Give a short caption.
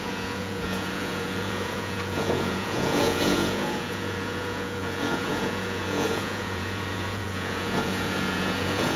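Vermeer SC70TX tracked stump grinder running under load, its cutter wheel grinding into a stump and soil: a steady engine hum under loud, noisy grinding.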